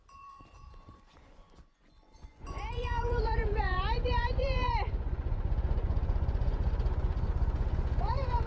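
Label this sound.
tractor engine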